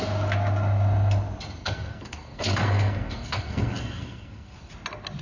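Electric paper cutter's drive humming in two short runs, each starting with a click: the first lasts about a second and a half, the second is shorter and comes about two and a half seconds in. Light metallic clicks fall between them.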